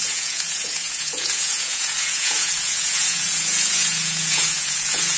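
Wooden spatula stirring and turning cooked rice through a carrot-tomato masala in a nonstick frying pan, scraping the pan in repeated short strokes over a steady sizzling hiss. A low hum comes in about halfway.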